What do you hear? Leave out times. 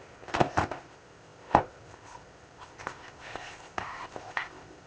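DVD box-set packaging being handled: plastic cases clacking and tapping against each other and the wooden tabletop, about six sharp clacks among lighter taps, with light rustling in between.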